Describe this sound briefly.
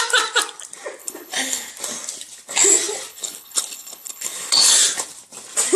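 A metal spoon clinking and scraping against a ceramic mug and a small plate.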